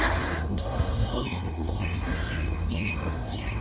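Rural outdoor ambience: a steady high-pitched insect whine, with a bird giving about four short falling chirps in the middle.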